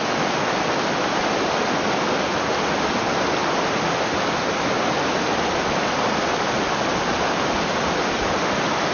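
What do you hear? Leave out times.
Mountain river rushing steadily: an even, unbroken noise of fast-flowing water.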